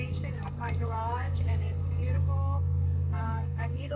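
A woman speaking over a steady low hum that runs unbroken beneath her voice.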